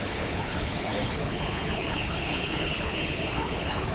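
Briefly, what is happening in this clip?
Busy street noise.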